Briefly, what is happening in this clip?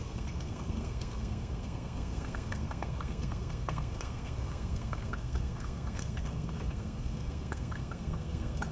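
Raccoon eating dry cat food kibble from a bowl: irregular small crunches and clicks of chewing throughout, over a low steady background hum.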